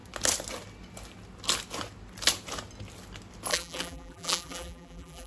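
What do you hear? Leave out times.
Sharp, irregular crackles and crinkles from hands working crunchy slime and its plastic materials, coming in clusters with quieter stretches between.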